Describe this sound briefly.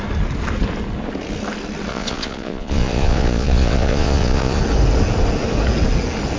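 Orange Stage 6 mountain bike running down singletrack over smooth pebbles: tyre roar and frame rattle.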